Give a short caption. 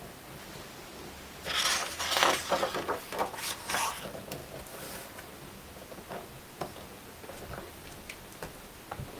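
Stiff pages and endpaper of a hardcover photo album turned by hand.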